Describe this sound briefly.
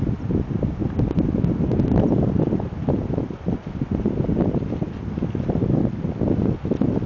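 Wind buffeting the microphone.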